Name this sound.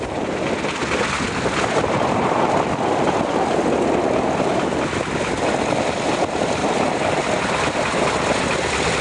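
aircraft engine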